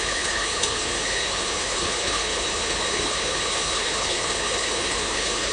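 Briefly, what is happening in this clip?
KitchenAid tilt-head stand mixer motor running steadily, beating eggs into creamed butter and sugar.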